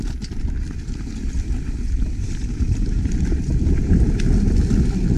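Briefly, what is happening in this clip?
Mountain bike descending a rough trail: wind buffeting the camera microphone as a steady low rumble, with tyre noise and scattered knocks and rattles from the bike.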